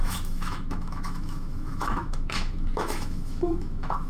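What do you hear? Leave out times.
Hands opening and handling a cardboard hockey card box and its packaging: scattered taps, scrapes and rustles.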